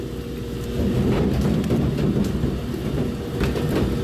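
Steady low rumble of the tender's fish-handling machinery, with water splashing and salmon sliding on a stainless steel sorting table. There are a few sharp knocks of fish against steel, one about one and a half seconds in and two near the end.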